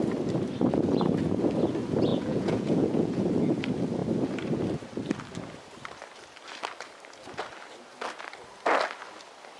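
Footsteps of a person walking with a handheld camera, with rustling handling noise that is louder for the first half and then drops away. A single short, loud knock or scrape comes near the end.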